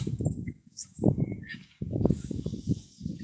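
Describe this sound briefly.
Wind rumbling on the microphone in uneven gusts, with a hiss, cutting in and out several times.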